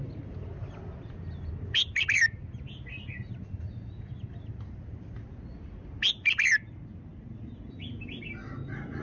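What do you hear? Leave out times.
Caged red-whiskered bulbul singing.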